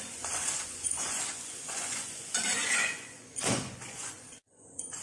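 Steel spatula scraping and pressing a paratha on a flat tawa griddle, with light clicks of metal on metal and one sharp clank of the spatula against the tawa about three and a half seconds in.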